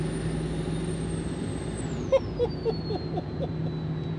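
A 1999 Ford F350's 7.3-litre turbo diesel running on the road, heard from inside the cab: a steady engine drone under a high turbo whistle. About two seconds in, the whistle glides down in pitch as the turbo spools down.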